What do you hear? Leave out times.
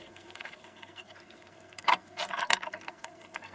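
Metal clicks, scrapes and clinks of hand work on a cast-iron drill press vise: a screwdriver turning the screws that hold the jaw plates, and the heavy vise parts being handled on a wooden bench.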